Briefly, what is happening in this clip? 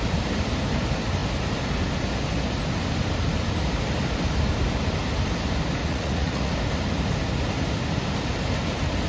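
Tahquamenon's Upper Falls, a wide waterfall, pouring over its ledge into the plunge pool in a loud, steady rush of water.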